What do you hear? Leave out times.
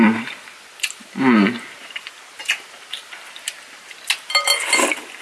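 Close-up mouth sounds of eating spicy cheesy ramen noodles: wet chewing and lip smacks with a few sharp clicks.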